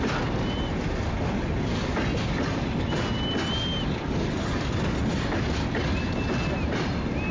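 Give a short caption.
Train wagons rolling past at low speed, the wheels clattering over rail joints in a steady run of clicks, with several short high wheel squeals scattered throughout.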